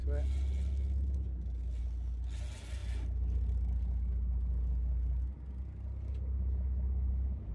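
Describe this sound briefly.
Steady low rumble of the boat's engine running.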